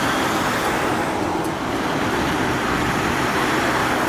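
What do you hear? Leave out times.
A convoy of fire-service vans and ambulances driving past one after another, engine and tyre noise swelling and fading as each vehicle goes by, about seven passes in all.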